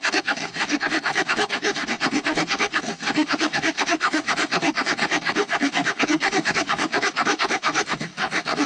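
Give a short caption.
Small saw blade of a Boker Tech Tool Carbon 4 multitool sawing through a wooden board with rapid, even back-and-forth strokes.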